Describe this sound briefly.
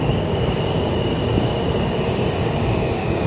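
Washington Metro 3000-series subway trains entering an underground station.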